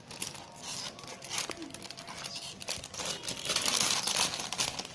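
A thin plastic Lego polybag crinkling and crackling as hands grip and pull at it to tear it open. The rustle is busiest and loudest a little past the middle.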